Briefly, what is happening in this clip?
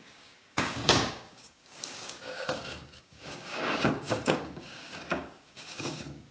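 Wooden boards and panels being handled on a workbench: irregular knocks, thuds and scraping as they are set down and slid into place.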